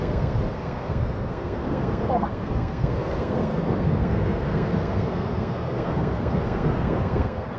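Ocoee River whitewater rapids rushing steadily around a paddle raft, with some wind noise on the microphone.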